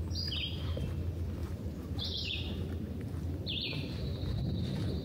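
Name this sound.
bird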